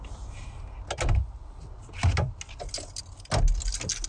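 Three sharp clicking knocks about a second apart as things are handled inside a car, over a low steady hum.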